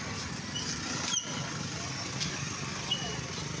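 Scooter engine running close by amid street noise and voices, with a brief sharp sound about a second in.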